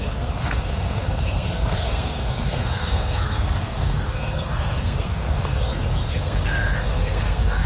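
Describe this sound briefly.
Steady high-pitched insect chirring with short chirps over it, above a low background rumble.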